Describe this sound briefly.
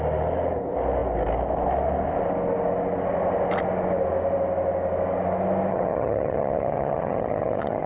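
Engine of a heavy off-road truck on large mud tyres, running under load and changing pitch as it drives through deep muddy water and up a muddy slope.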